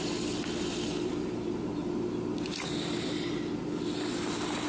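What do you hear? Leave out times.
Renault Clio 3 petrol-or-diesel engine idling steadily at about 1000 rpm, heard from inside the cabin as an even low hum, still warming up after a cold start at −8 °C on Liqui Moly Leichtlauf High Tech 5W-40 oil.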